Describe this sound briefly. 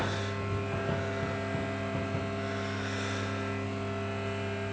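Steady electrical hum: a low drone with a set of higher steady tones above it, unchanging throughout, with a few faint knocks.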